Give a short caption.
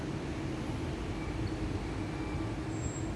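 Steady outdoor city ambience.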